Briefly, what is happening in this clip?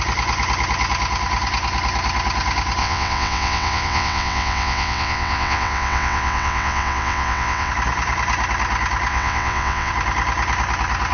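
International UD-236 diesel engine in an old motor grader idling steadily after start-up, with a rapid even firing beat and a steady high whine over it.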